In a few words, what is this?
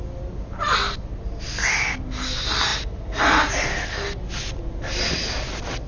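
breathing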